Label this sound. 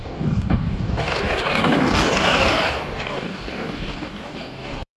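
voices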